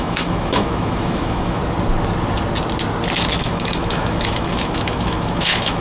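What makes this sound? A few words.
card pack wrapper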